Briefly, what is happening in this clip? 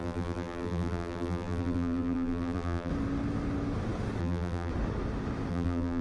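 Royal Enfield Himalayan 452's single-cylinder engine and exhaust running hard at high cruising speed.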